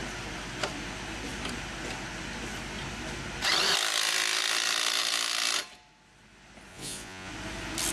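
Small cordless impact wrench hammering for about two seconds about three and a half seconds in, running a nut down on a lower strut-to-knuckle bolt. Before it, a few light metal clicks of wrenches on the bolts.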